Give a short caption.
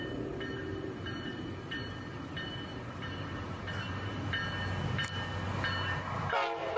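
Tri-Rail diesel commuter train passing close by.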